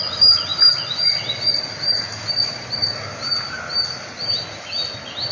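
High-pitched chirps from a small animal, repeated steadily about two or three times a second and fading gradually, with fainter rising notes between them.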